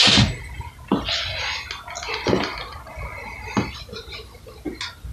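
Handling noise from plush stuffed animals and plastic action figures being moved about. A short, loud rustle comes at the start, then rustling and four light knocks, spaced about a second apart, as figures are set down on a surface.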